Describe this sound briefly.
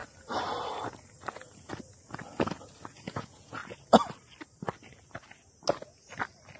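Footsteps on a gravelly dirt path, an irregular series of short steps.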